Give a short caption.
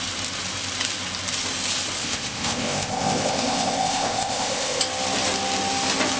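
Corn fried rice sizzling in a hot frying pan as it is stirred and turned with a wooden spatula, with a steady frying hiss and the scrape of rice and spatula in the pan.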